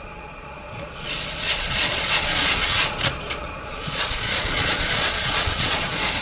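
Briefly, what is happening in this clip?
Foam ink blending tool rubbing ink through a plastic stencil onto paper.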